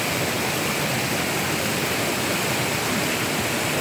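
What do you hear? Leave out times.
Shallow rocky stream flowing, a steady rush of water running over stones.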